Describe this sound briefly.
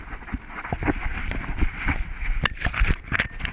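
Handling noise from a GoPro worn on a Plott hound's collar during rough play with another dog: continuous rubbing and rumbling with frequent sharp knocks.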